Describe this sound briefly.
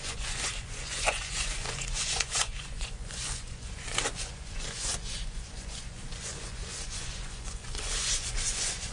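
Crinkling and rubbing of a thin disposable examination glove as it is pulled on over the fingers and the gloved hands are rubbed together, with many small crackles and snaps throughout.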